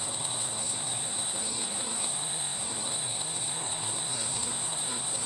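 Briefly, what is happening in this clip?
Steady, continuous trilling of crickets.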